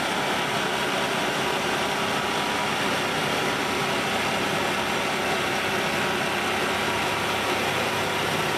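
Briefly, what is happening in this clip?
Homemade sawmill driven by an old golf cart's engine, running steadily with no change in pace.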